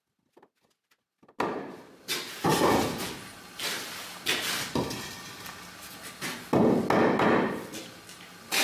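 Hollow clay walling blocks being set down and knocked into place on a wall: about nine irregular knocks and clunks starting about one and a half seconds in, each with a short echo.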